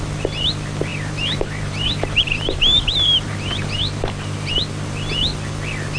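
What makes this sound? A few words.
bird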